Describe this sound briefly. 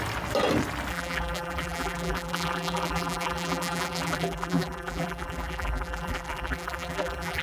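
Cauliflower, potato and eggplant curry simmering in a pan, a steady bubbling hiss with the odd spatula tap or scrape.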